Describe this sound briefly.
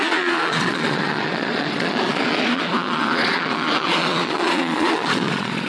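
Motocross dirt bike engines revving hard as the bikes ride past on a dirt track, the pitch climbing and dropping back again and again as they accelerate and ease off.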